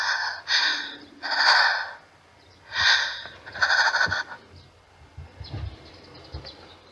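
A young woman's heavy, ragged breathing: five quick breaths of about half a second each, then faint quieter sounds. It is the panting of someone jolted awake from a recurring nightmare.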